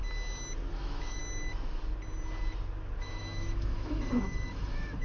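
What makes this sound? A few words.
reversing alarm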